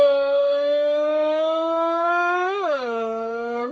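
A woman letting out one long, loud wail, held at a steady pitch and then dipping lower near the end before it stops.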